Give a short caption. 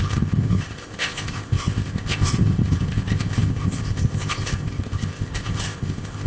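Outdoor ambience: a low, uneven rumble that swells and fades, with many scattered light clicks through it.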